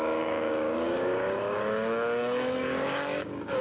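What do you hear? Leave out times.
Ford Mustang engine pulling hard under acceleration through an autocross course.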